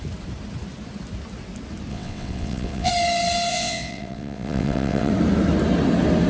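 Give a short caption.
2ES6 electric locomotive hauling a freight train.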